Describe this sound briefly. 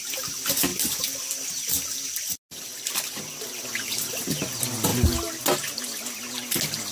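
Water trickling and splashing, with many irregular knocks and clinks.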